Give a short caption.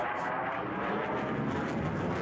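F-16 fighter jet flying past at display speed: a loud, continuous jet-engine rumble and rush with a wavering, sweeping tone.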